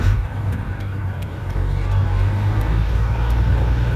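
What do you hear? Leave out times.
Tri-axle dump truck's diesel engine running as the truck drives along, heard from inside the cab as a loud, steady low drone.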